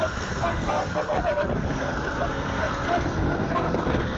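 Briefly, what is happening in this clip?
A drift car's engine running hard as it slides through a corner, heard over heavy wind buffeting the microphone.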